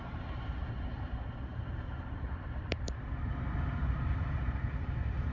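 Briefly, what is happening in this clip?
Roadside traffic noise.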